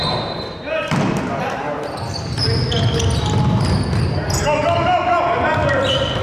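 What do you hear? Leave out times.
Live basketball game sounds in a gym.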